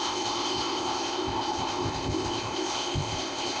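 Steady background noise: a low hum with an even hiss and no distinct events.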